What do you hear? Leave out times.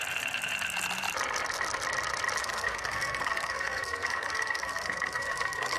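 Many glass marbles rolling down wooden wavy-slope marble-run tracks: a steady rolling rumble with constant clicking as the marbles knock together and against the wood.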